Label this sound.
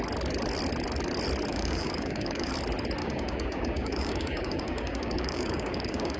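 fishing reel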